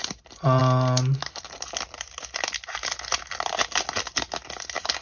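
Foil booster-pack wrapper crinkling and rustling in the hands as the pack is opened and the cards are slid out. About a second in there is a brief, steady hummed voice sound.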